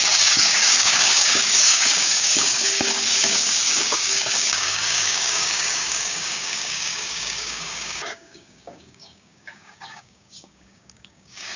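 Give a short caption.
Diced carrots sizzling in hot oil in a wok while a spatula stirs them.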